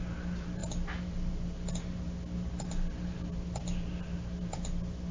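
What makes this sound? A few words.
computer mouse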